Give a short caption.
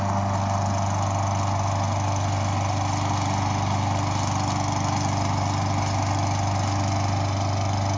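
Petrol engine of a Craftsman rear-bag walk-behind lawn mower, converted to remote control, running steadily with a low, even hum.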